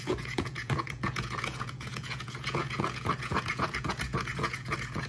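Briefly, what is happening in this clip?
An egg wash of eggs and heavy cream being stirred briskly in a small bowl: rapid, continuous clicking and scraping of the utensil against the bowl, over a steady low hum.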